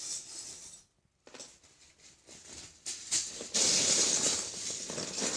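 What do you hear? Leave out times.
Hand rummaging through a plastic bin of loose Lego bricks, the pieces clattering and rattling against each other and the bin.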